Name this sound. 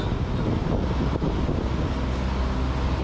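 fuel pump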